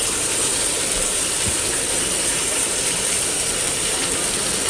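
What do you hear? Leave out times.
Katla fish pieces and masala-coated potatoes sizzling steadily in oil in a non-stick pan, with a few light taps of a spatula.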